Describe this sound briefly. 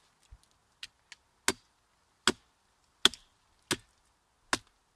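Small axe chopping into a rotten pine log to shape its side.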